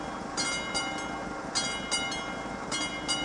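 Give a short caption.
Classic warning bell of a Czech VÚD level-crossing signal ringing in a steady, evenly repeated series of strikes. Its ringing overtones carry between the strikes. The crossing warning is active for an oncoming train.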